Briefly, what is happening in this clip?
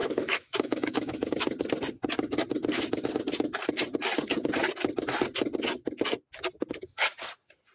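Large ceramic wall tiles being rubbed and worked back and forth by hand into tile adhesive, a fast continuous scraping rub in stretches with short pauses.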